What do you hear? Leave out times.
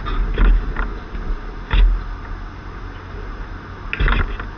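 Water slapping and splashing irregularly against the hull of a radio-controlled model sailboat under way, picked up by a camera on its deck, over a steady low rumble.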